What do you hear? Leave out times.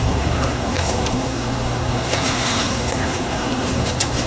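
Small clicks and light scraping of the metal back and plastic chassis of a Sony Walkman WM-10 cassette player being fitted together by hand.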